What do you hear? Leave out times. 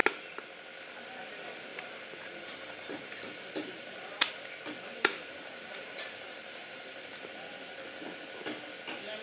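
Large knife chopping through pieces of fish onto a wooden log chopping block.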